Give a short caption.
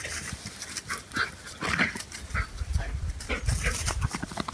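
A whippet and a flat-coated retriever play-fighting.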